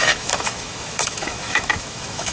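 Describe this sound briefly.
Scattered small plastic clicks and taps as the relays in a motorcycle's relay box are handled and pulled out of their sockets.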